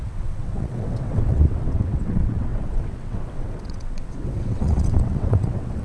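Wind buffeting the microphone: a loud, gusty low rumble that swells and drops.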